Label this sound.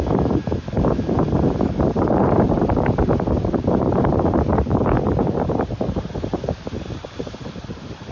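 wind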